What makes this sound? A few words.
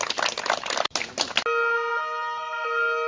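police siren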